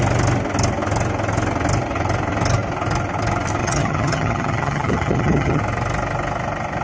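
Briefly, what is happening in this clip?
Mahindra 575 DI tractor's four-cylinder diesel engine idling steadily.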